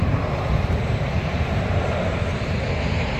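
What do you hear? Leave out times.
Steady low rumble of a distant engine, swelling and easing slowly.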